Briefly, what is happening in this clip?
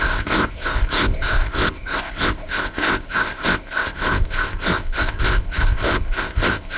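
Hand saw cutting through wood with a quick, even rhythm of back-and-forth strokes.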